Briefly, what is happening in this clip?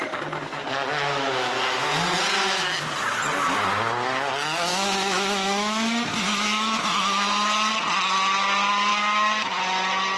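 Citroën DS3 WRC rally car's 1.6-litre turbocharged four-cylinder engine revving hard, its pitch climbing in repeated rising sweeps through the gears and dropping back when the driver lifts, over several passes.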